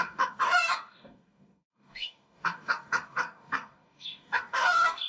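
Chicken clucking: a run of short clucks, with a longer drawn-out call about a second in and another near the end.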